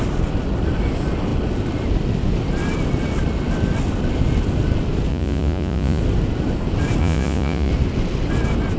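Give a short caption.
Wind buffeting an action camera's microphone during a tandem paraglider flight: a loud, steady rumble. A faint high tone comes and goes several times.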